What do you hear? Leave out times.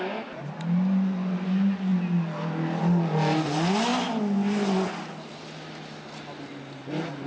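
Competition car engines revving hard on a hillclimb run. The pitch rises and drops again and again as the drivers accelerate, lift and change gear.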